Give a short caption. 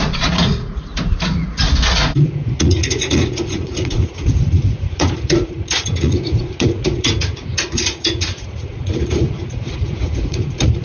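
Steel wire mesh rattling and clinking as it is bent and handled, with irregular sharp metallic clicks and scrapes as a round metal flue collar is set into the mesh and tied in with wire and pincers.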